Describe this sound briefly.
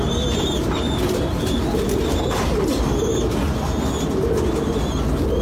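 Domestic pigeons cooing without pause, several low coos overlapping one another.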